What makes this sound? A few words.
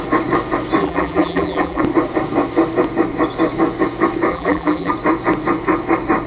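steam locomotive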